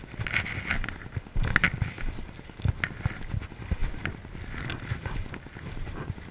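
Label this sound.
footsteps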